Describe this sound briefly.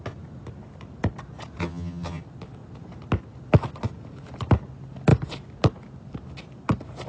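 Soccer ball kicked against a wall again and again.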